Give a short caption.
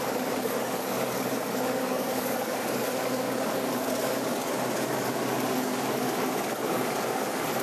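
RAF Westland Sea King search-and-rescue helicopter hovering low, its rotor and turbine engines making a loud, steady, unbroken noise.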